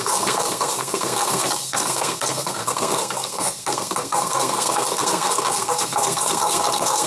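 Metal spoon scraping and stirring a thick paste against the sides of a metal kadai in a quick run of short scrapes, with a light sizzle as it cooks.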